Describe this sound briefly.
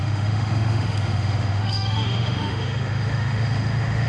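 Steady low engine drone of a vehicle creeping through street traffic, heard from inside the cabin.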